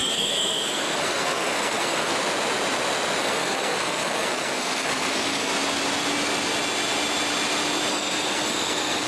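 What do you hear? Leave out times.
Westinghouse J34 turbojet on a test run after an overhaul.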